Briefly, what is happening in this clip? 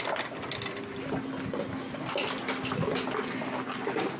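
A dog nosing at a hard plastic paw-shaped puzzle feeder for its food: scattered light clicks and knocks of nose, teeth and kibble against the plastic.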